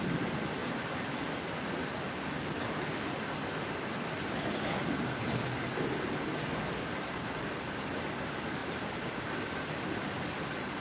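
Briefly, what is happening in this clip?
Steady hiss of background noise.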